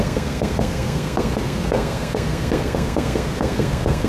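Dry-erase marker tapping dots onto a whiteboard, a quick uneven series of light ticks, about three a second: electron dots being drawn around atoms.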